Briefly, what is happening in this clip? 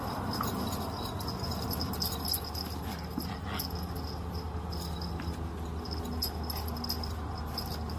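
A German Shepherd and a small white dog playing on dirt: dog sounds with scattered short clicks and scuffs. A steady high insect chirring runs behind them.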